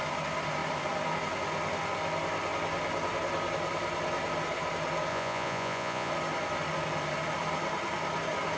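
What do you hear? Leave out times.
Vertical turret mill's face mill cutting across the face of a cast iron BMC A-series cylinder head: a steady machining noise with several fixed tones from the spindle and cutter.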